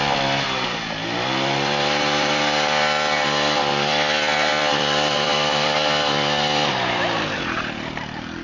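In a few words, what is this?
motorcycle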